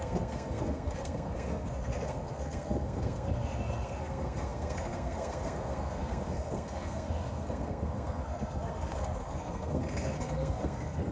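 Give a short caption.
Steady low rumble of a moving open-top double-decker tour bus and the dense city traffic around it, heard from the open upper deck.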